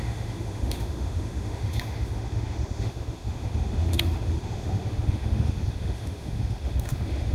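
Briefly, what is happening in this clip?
Steady low outdoor rumble.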